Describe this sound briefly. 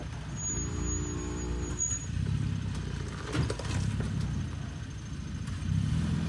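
Toyota Tacoma pickup's engine running at low revs while crawling over rocks.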